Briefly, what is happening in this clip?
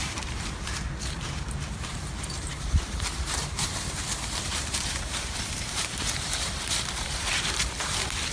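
Footsteps through grass and dry fallen leaves, from a person walking and dogs running about: irregular crunches and rustles.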